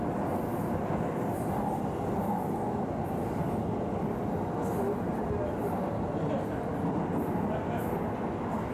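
Steady running noise heard from inside a moving vehicle: an even rumble and hiss with no breaks.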